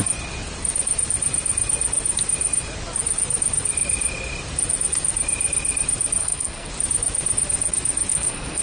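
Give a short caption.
Crickets chirping.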